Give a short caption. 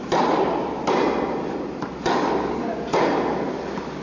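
Tennis balls struck by rackets and bouncing on an indoor hard court during a doubles rally.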